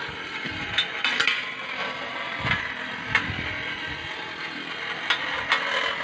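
Two spinning Beyblade tops, one of them a metal Twisted Tempo, whirring and scraping on a stainless-steel dish, with a handful of sharp metallic clicks as they make contact.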